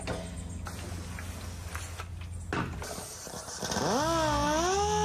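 Air-powered dual-action sander with a 3000-grit pad starting up about four seconds in: a whine that rises in pitch, wavers, then holds steady as it begins wet-sanding damp paint. A single sharp click comes a little before it starts.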